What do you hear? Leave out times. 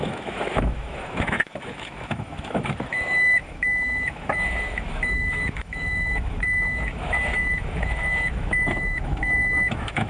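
A few clunks.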